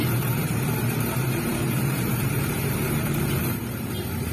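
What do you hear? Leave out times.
Steady low hum in a small kitchen during cooking.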